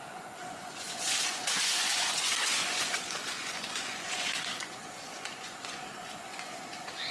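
Dry leaf litter rustling and crunching, loudest in a burst a second or two in, then fainter rustles and one sharp click near the middle, over a faint steady high tone.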